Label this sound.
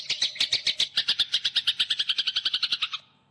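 sparrow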